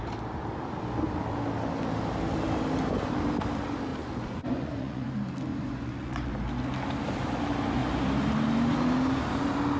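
Lamborghini Huracán's V10 engine running at low revs as the car pulls away slowly, its note wavering up and down and growing a little louder near the end.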